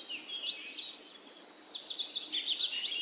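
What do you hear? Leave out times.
European robin singing.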